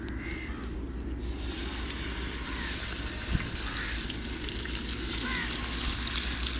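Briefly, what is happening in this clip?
Fish frying in hot oil in a pan on a portable butane camping stove.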